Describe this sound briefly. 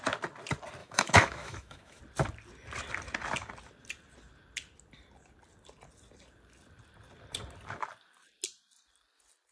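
Close-up eating sounds: chewing and crunching on fries.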